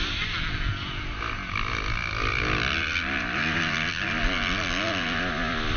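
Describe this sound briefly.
Motocross dirt bike engine heard from the rider's helmet, revving hard with its pitch climbing and falling again and again as it is ridden round a dirt track.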